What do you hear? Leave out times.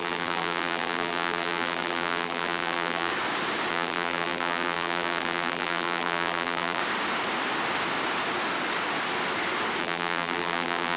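Steady, even rush of running water.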